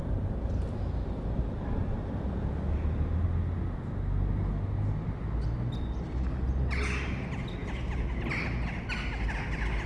Soundscapes > Urban
Clocher Tour de L'Horloge MS - 2025 04 02 08h00 Rivesaltes
Subject : The bells in Rivesaltes, Date YMD : 2025 04 02 08h00 Location : 1 Rue du 4 Septembre Rivesaltes 66600 Pyrénées-Orientales, Occitanie, France. Hardware : Zoom H2N MS RAW mode. (I think I converted this recording in to MS stereo) Weather : Cloudy, with little to no wind. Processing : Trimmed and Normalized in Audacity. Notes : There's a street sweeper at the end there.